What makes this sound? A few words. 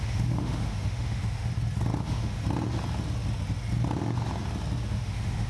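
motorcycle engine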